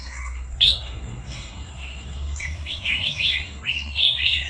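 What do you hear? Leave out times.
Red-whiskered bulbul (merbah jambul) singing: short, bright chirping phrases repeated again and again.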